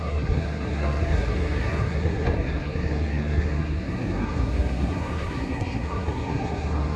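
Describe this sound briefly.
Diesel engines of earthmoving machinery running steadily.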